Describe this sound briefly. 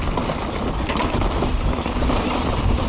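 Mountain bike rolling downhill over a dirt and gravel trail: steady tyre noise with many sharp clicks and rattles from the bike, over a low rumble.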